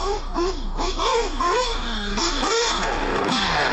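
Nitro RC buggy's FX engine revving hard in quick throttle blips. The pitch climbs and drops back a few times a second, holds steady briefly about two seconds in, then falls away in glides as the throttle eases off.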